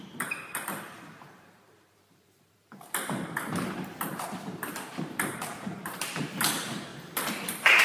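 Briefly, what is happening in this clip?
Table tennis rally.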